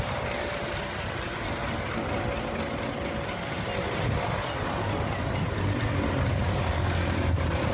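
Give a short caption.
A distant engine running.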